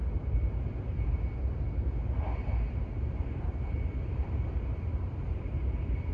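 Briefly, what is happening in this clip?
Cabin noise of a W7 series shinkansen in motion: a steady low rumble with a faint, steady high-pitched tone above it.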